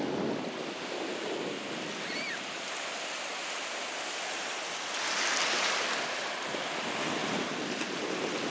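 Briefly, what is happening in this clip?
Ocean surf washing through the shallows, with wind buffeting the microphone; the wash swells louder a few times.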